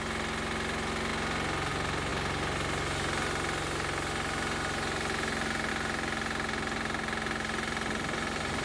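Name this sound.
bandsaw mill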